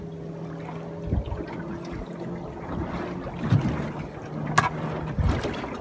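Boat engine humming steadily until about five seconds in, over water splashing against a small boat's hull; a single sharp knock about four and a half seconds in.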